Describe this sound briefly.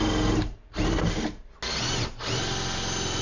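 Cordless drill boring a hole through a car's bonnet panel.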